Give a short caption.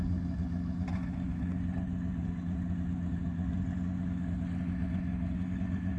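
An engine idling steadily: a deep, even drone with no revving.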